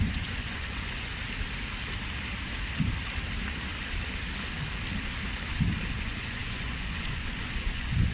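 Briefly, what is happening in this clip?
Water spilling down a stepped stone cascade fountain: a steady splashing hiss, with a few brief low rumbles.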